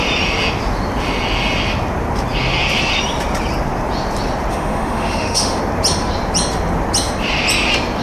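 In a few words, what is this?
bird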